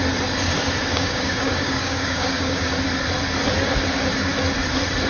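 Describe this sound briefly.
Small narrow-gauge steam locomotive hissing steadily as it stands on a turntable being turned, with a few faint clicks.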